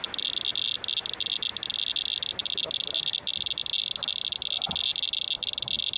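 Radalert Inspector Geiger counter clicking so fast that its counts blur into a dense, steady high chirping, broken by brief irregular gaps. It is counting a paper-towel wipe from the rain-soaked truck at about 0.97 mR/hr, which the owner reads as nearly 100 times background.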